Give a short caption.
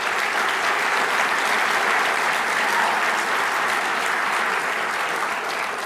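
A large seated audience applauding.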